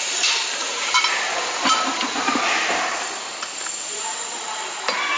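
Steady high hiss of compressed air in a tyre shop, easing off a little past halfway, with a few sharp clicks and knocks of wheels and tools.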